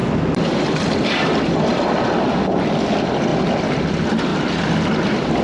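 Wind buffeting the microphone over a sailing yacht's engine running steadily under way, with water washing along the hull.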